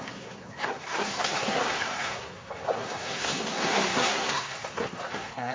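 Splashing and sloshing of legs wading fast through knee-deep swamp water, in a couple of long surges.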